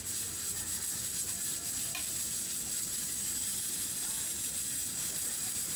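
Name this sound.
rooster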